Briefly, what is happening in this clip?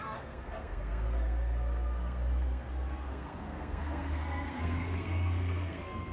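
Street traffic at an airport curb: the low rumble of idling and passing vehicles swells and eases.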